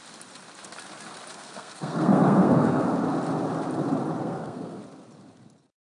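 Steady rain, then about two seconds in a sudden loud clap of thunder from a close lightning strike. It rumbles and fades for a few seconds, then cuts off suddenly.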